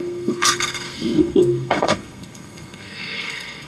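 Dishes and cooking utensils clinking: a few sharp knocks of metal against metal, then a soft hiss lasting about a second near the end.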